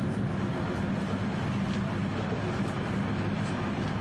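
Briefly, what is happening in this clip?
Prague streetcar running along its tracks, heard on board: a loud, steady rumble of wheels and running gear on the rails, with a few faint clicks.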